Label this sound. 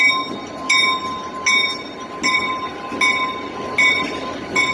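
train horn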